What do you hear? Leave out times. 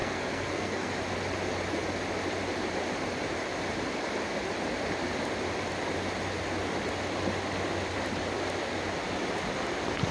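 A shallow river running steadily over stones, a constant rush of water.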